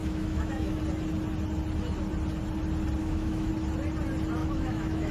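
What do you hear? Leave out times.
Rushing floodwater heard as a steady noise across several abruptly cut clips.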